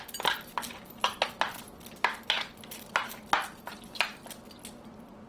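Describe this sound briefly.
Metal spoons clinking and scraping against a plastic bowl of mashed sweet potatoes.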